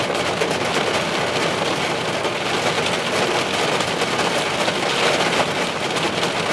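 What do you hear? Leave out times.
Steady rain falling in a thunderstorm: an even hiss of rain that keeps much the same level throughout.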